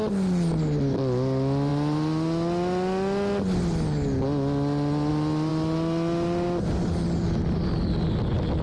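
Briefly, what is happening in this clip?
Turbocharged half-bridgeport 13B rotary engine pulling hard through the gears.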